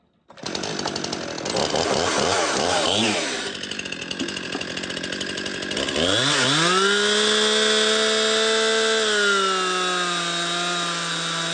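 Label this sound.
chainsaw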